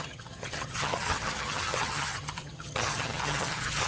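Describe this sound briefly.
Handfuls of wet, gritty cement crumble poured and dropped into a tub of water, the grit trickling and splashing into the water in repeated pours with brief pauses between.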